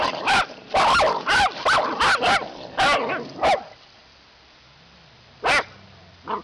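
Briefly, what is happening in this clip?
Cockapoo barking territorially.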